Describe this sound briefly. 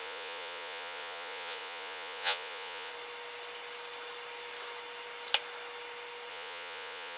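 Sparse small clicks and taps, about a dozen at irregular intervals, from hands handling small tools and parts on a tabletop, over a faint steady hum.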